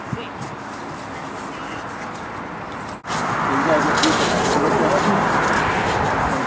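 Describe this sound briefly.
Indistinct chatter of several people talking at once, mixed with occasional sharp clicks and scrapes of hand trowels working wet concrete.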